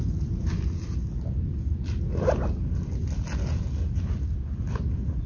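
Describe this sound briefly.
Hands packing small gear into a black soft pouch: a run of rustles, small clicks and scrapes.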